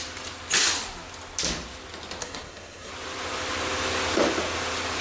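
An air ratchet run in short bursts, loosening the speed-sensor bolts on a 4L80E transmission case, the loudest burst under a second in. Then a steady hiss, with a single sharp knock near the end.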